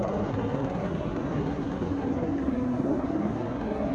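Rescue helicopter in flight: steady, loud rotor chop with engine noise.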